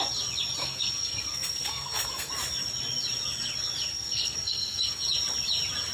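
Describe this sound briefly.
Many small birds chirping continuously.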